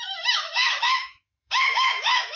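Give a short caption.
Small puppy yapping in high-pitched runs of four or five quick yaps, with short pauses between the runs, barking at its own reflection in a mirror.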